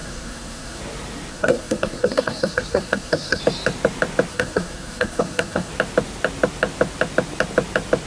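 Keypad button on an XSY-AT1 variable frequency drive pressed over and over, a quick run of small clicks about five a second starting near one and a half seconds in, stepping the jog forward frequency setting down toward 10 Hz.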